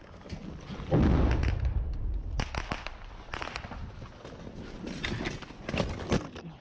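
Gunfire in a firefight: single rifle shots cracking at irregular intervals, some close and some distant, with one louder, deeper boom about half a second in that rumbles on for about a second.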